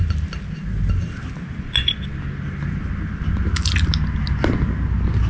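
Metal fork clinking on a ceramic plate while cutting through a slice of Swiss roll: a few light clinks, the sharpest about one and a half seconds in and several more around three and a half to four and a half seconds in.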